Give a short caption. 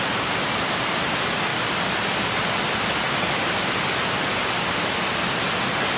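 Whitewater rapids on the Big South Fork River rushing: a steady, even wash of water noise.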